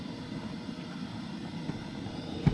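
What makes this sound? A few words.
rumble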